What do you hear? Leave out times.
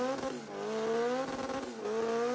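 Honda car engine revved hard again and again.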